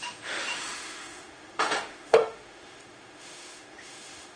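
Drinking glass and drink can being handled: a faint rustle, then two sharp clinks about half a second apart, the second louder with a brief ring.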